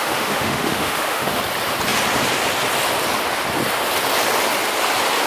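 Small Lake Michigan waves breaking and washing up a sandy beach in a steady, continuous wash, a little fuller from about one and a half seconds in. Wind buffets the microphone.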